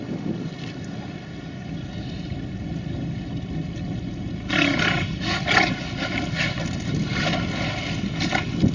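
Steady low hum of a boat engine. About five seconds in, giant otters break into a run of loud, harsh alarm calls in quick succession, directed at a jaguar on the bank.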